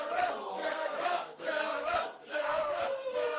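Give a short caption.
A small crowd of young people shouting and cheering together in loud repeated bursts, several voices at once.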